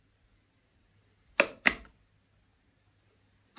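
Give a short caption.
Wide rocker wall light switch clicked on and off by a fingertip.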